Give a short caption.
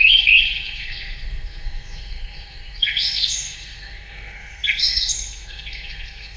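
Several birds chirping and singing.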